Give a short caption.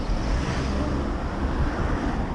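Wind rushing over the microphone of a camera on a moving bicycle, a low rumble that grows stronger through the stretch, with road noise and the hum of passing cars now and then.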